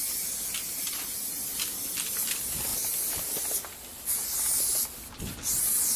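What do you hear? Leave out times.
Aerosol spray-paint cans spraying in bursts.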